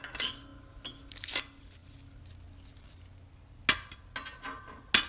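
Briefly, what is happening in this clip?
Steel clinking and knocking as a punch and a pressed-out AK barrel component are handled against a steel press fixture.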